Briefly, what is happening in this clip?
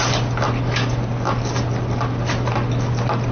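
Close-miked biting and chewing of sauce-soaked boiled corn on the cob, with many small sharp clicks and crunches as kernels are bitten off. A steady low hum runs underneath.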